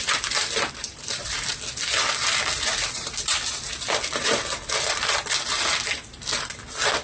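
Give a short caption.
Clear plastic gift wrapping being crinkled and torn open by hand: a faint run of irregular crackles and rustles.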